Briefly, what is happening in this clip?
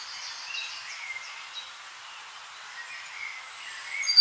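Wild birds singing: repeated bouts of high chirps, rapid trills and falling whistles.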